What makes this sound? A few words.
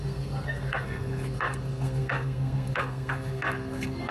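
fillet knife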